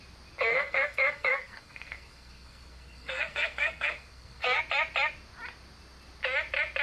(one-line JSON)
{"title": "綠屋民宿, 桃米里 Taiwan - Frogs sound", "date": "2015-09-02 23:00:00", "description": "Frogs sound, Small ecological pool", "latitude": "23.94", "longitude": "120.92", "altitude": "495", "timezone": "Asia/Taipei"}